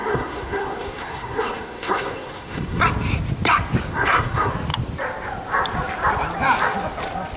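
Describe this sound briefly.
Belgian Malinois on a leash barking at a training helper.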